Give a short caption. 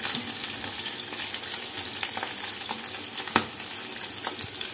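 Tangra fish frying in mustard oil in a kadai: a steady sizzle with occasional sharp taps of the spatula against the pan as the fried fish are lifted out. The sizzle fades slowly.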